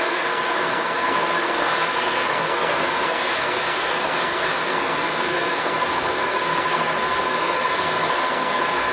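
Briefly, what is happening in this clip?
Milling machine running, its small cutter routing a lengthwise slot in a hardwood sword-handle block: a steady motor hum with a constant cutting hiss.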